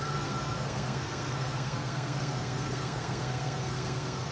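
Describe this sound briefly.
A train crossing the bridge in front of a large waterfall.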